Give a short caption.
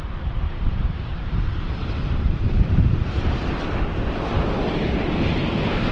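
Airliner engines running loud and continuous.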